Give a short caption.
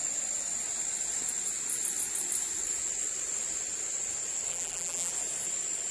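Crickets trilling at night.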